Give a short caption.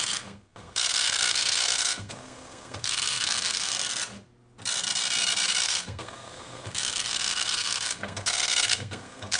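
Citizen 120D+ dot matrix printer printing line after line.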